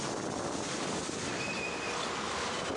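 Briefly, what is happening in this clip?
R42 subway train running into an elevated station: a steady rumble and rattle of steel wheels on the track.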